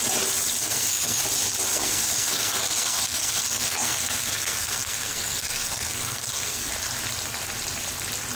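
Potato pieces frying in hot oil in a steel kadai: a steady sizzle that eases a little as it goes on. A metal spatula stirs them at the start, and there is one sharp tick about three and a half seconds in.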